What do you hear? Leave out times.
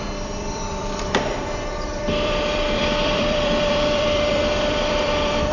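Flour-mill roller renewing machine working a mill roll: a steady motor hum.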